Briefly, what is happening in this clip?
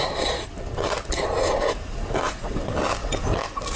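A person chewing mouthfuls of small crunchy grains mixed with passion fruit pulp: a dense run of quick, crisp crunches that goes on without a break.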